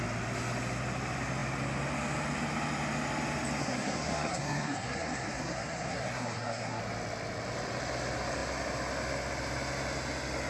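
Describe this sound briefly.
Diesel engine of an ACE backhoe loader running steadily under load as the machine works with its front loader bucket.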